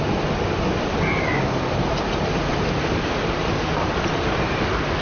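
Steady rushing noise of wind and water, even throughout, with no distinct single event.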